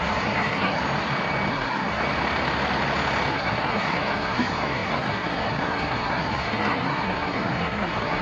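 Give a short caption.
Fire trucks' engines idling amid road traffic.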